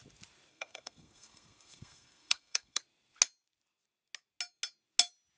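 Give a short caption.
Hammer blows on a cold chisel driven against the rear wheel bearing of a Suzuki Palette 4WD axle shaft: sharp metallic clinks at uneven intervals, the shock knocking the bearing loose from the shaft.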